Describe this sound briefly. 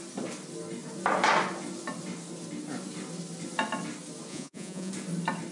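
Food sizzling in frying pans on a gas stove, a steady hiss over a low hum.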